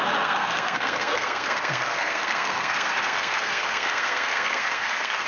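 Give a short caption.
Studio audience applauding, starting suddenly and holding steady throughout.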